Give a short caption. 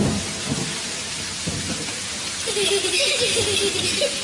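Running water in a shallow stream, splashing irregularly as a long-handled tool is worked in the stream bed, over a low rumble.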